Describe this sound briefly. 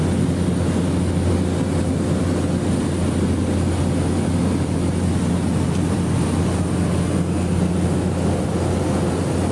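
Cabin noise of a Cessna 208B Caravan in flight: its single Pratt & Whitney PT6A turboprop engine and propeller running with a steady, loud drone, heard from inside the cabin.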